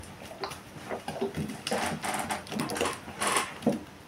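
A person drinking mineral water from a plastic bottle: a faint series of soft gulps and swallows.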